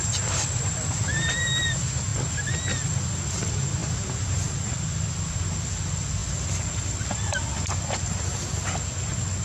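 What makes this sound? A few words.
monkey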